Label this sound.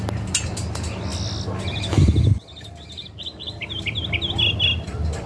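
bird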